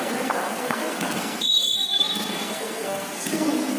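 A referee's whistle blown once, a short high steady tone about one and a half seconds in, over the chatter of spectators and players.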